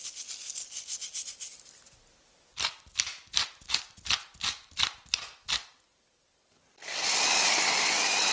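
Salt sprinkled by hand into a plastic chopper bowl as a fine patter, then a pepper mill turned over the bowl, about a dozen clicks at roughly three a second. About six and a half seconds in, the electric mini chopper starts and runs steadily, blending the hazelnut and breadcrumb topping into a fine meal; this is the loudest part.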